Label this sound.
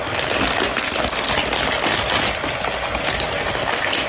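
plastic bag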